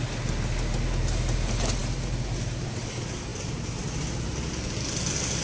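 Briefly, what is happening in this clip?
Kawasaki Ninja 150 R/RR's single-cylinder two-stroke engine idling steadily, heard close up.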